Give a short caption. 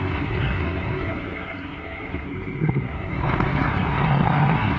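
Tractor diesel engines running in a muddy paddy field.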